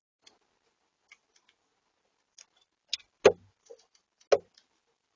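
A common starling on a plastic bird feeder, tapping and knocking on it: a few faint clicks, then two loud knocks about halfway through and a second later.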